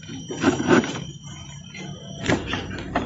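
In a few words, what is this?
threaded rod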